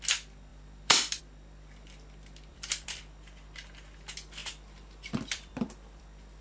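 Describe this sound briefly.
Marushin Mateba airsoft revolver being worked: light metal clicks as cartridges go into the cylinder and it is closed.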